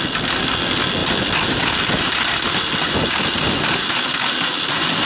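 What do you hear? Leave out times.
Rotax 125 Mini Max two-stroke kart engine running at low revs while the kart rolls slowly, heard close up from a camera mounted on the kart, with many irregular short rattles and knocks.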